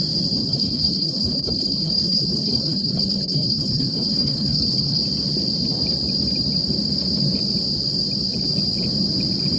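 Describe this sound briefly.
Luge cart rolling down the track, its wheels making a steady low rumble, over a constant high-pitched insect drone.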